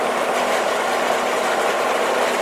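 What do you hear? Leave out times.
A working narrowboat's diesel engine running with a steady, even beat: slow low pulsing while the boat sits in the lock.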